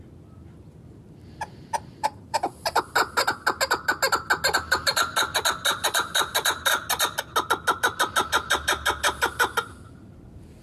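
Chukar partridge giving its chuck-chuck rally call: a few spaced notes, then a fast run of about five or six notes a second for some seven seconds, loudest in the middle, breaking off suddenly near the end.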